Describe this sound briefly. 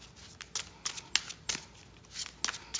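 Tarot deck being shuffled by hand: an irregular run of quick card flicks and snaps.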